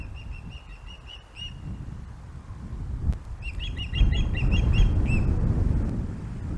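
Ospreys calling with two runs of short, sharp, repeated high chirps, the second about three and a half seconds in. A low rumble runs underneath and swells in the middle.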